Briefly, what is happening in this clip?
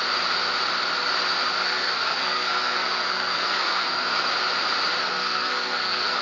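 Cessna T210's turbocharged six-cylinder engine and propeller running steadily in flight, with a constant rush of air noise and a steady high whine over it.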